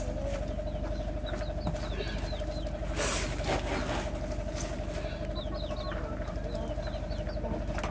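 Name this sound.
grain scooping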